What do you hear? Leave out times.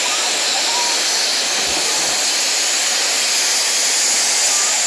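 Several ground firework fountains hissing steadily as they spray sparks.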